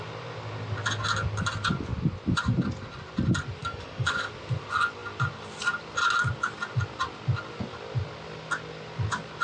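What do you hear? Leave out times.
Hands working wires, insulation and a small plastic connector inside a PTAC unit's sheet-metal cabinet: scattered small clicks and rubbing.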